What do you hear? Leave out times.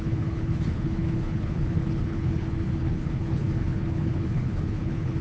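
Boeing 787-9 airliner taxiing, heard from a cabin window seat: a steady rumble of engines and rolling gear with a constant low hum.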